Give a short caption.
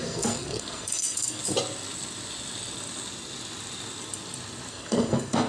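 Masala-coated chicken sizzling in a frying pan while a wooden spatula stirs and scrapes through it.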